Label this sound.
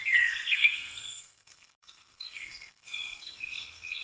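bird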